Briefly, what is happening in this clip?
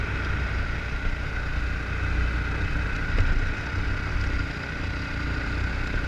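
Dirt bike engine running steadily while riding, with wind rumbling on the microphone.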